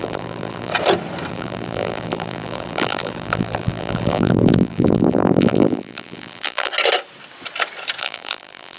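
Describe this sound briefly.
Hard plastic air filter housing being handled and fitted under the hood, with scattered clicks and knocks of plastic parts and a screwdriver.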